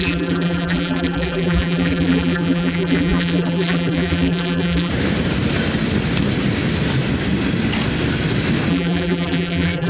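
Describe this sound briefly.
Freight train cars (covered hoppers, boxcars and coil cars) rolling past close by: a steady rumble of steel wheels on rail, with a few brief high wheel squeals.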